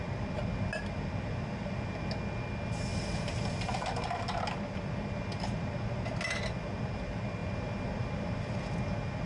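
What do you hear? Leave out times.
Kitchen cooking noises.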